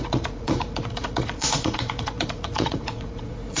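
Computer keyboard typing: a quick, uneven run of keystrokes, with one louder key strike near the end.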